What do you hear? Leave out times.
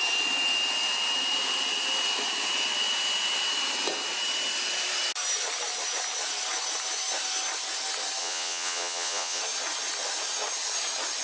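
Electric hand mixer running at high speed, its beaters whipping hot sugar syrup into egg whites for marshmallow.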